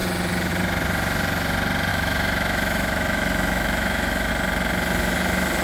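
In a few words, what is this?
pressure washer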